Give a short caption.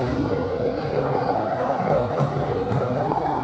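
Indistinct voices echoing around a large gymnasium, with a few scattered knocks of a basketball bouncing on the hardwood floor.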